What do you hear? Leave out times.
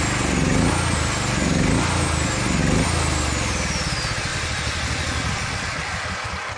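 Honda GX390 single-cylinder engine fitted with a belt-driven regenerative supercharger, running rough and surging, with a high blower whine that jumps up and sags again several times.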